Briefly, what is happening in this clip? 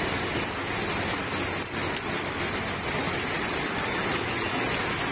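Heavy rain pouring onto a flooded street and standing water, a steady dense hiss.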